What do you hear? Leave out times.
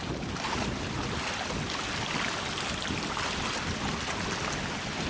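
Strong wind buffeting the microphone in a steady rumble, over choppy lake water lapping against a rocky shore.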